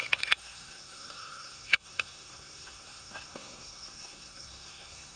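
Steady chorus of insects, a constant high-pitched buzz, with a few sharp clicks in the first half second and another about two seconds in.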